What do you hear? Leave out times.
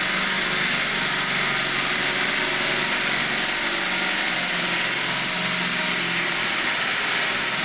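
Electric drill running a core bit through granite countertop, the bit grinding steadily in a pool of cooling water.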